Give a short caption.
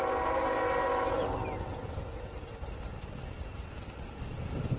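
Union Pacific diesel freight locomotive's multi-note air horn sounding several long blasts for a grade crossing as the train approaches, growing louder.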